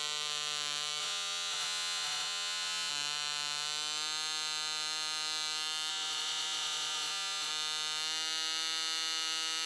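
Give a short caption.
Russian-made MK-17 model diesel (compression-ignition) engine running with its propeller.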